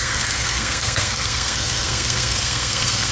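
Beef curry with potatoes sizzling in its own juices in a pot on the stove, a steady crackling hiss as the meat cooks down. Two faint light ticks are heard, one at about a second and a half and one near the end.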